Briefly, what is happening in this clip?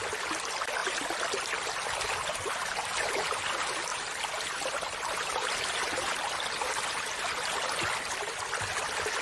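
Shallow stream running over rocks and stones: a steady, even trickle of water, mostly light and high with little low rumble.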